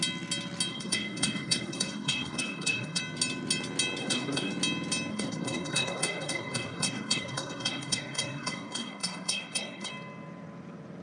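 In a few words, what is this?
train horn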